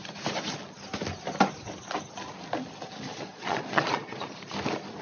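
Camping gear being packed into a rucksack: irregular rustling of bags and soft knocks as items are pushed in, with a sharper knock about a second in.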